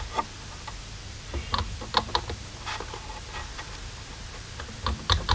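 Long natural fingernails clicking and tapping against a nail polish bottle and brush, in three short clusters of light clicks, the last the loudest.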